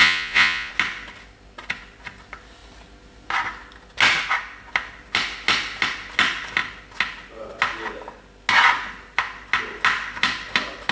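Knife slicing button mushrooms thinly on a plastic cutting board: runs of sharp knocks of the blade meeting the board, several a second, with two brief pauses.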